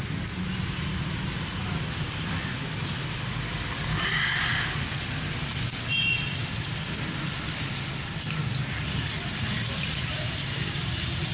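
Goats feeding at bowls on a concrete floor: scattered light clicks and knocks of muzzles against the bowls and hooves shifting, over a steady low rumble, with two brief high squeaks about four and six seconds in.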